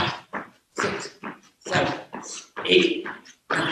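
A man counting jumping-jack repetitions aloud, about one number a second.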